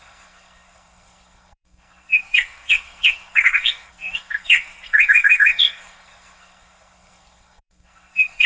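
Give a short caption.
Bird chirps played as a repeating loop.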